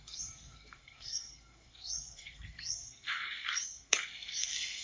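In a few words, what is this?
bird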